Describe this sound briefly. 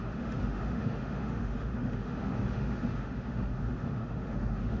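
Heavy rain beating on a car's roof and windshield, heard from inside the cabin: a steady, dense hiss and rumble that is strongest in the low end.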